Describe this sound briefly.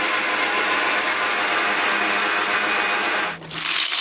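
A metal pot of freshwater snails at a steady boil.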